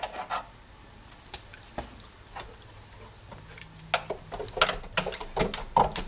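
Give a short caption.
Cat running in a 95 cm homemade exercise wheel.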